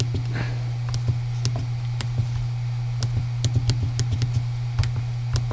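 Calculator keys being pressed: faint, irregular clicks, a couple a second, over a steady low hum.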